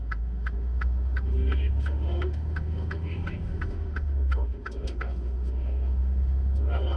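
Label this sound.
truck cab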